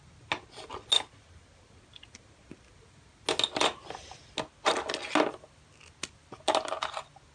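Small clicks and clatter of marker pens, metal bottle tops and coins being handled in a terracotta saucer as one pen is set down and another picked up. A single sharp click comes about half a second in, followed by short bursts of rattling in the middle and near the end.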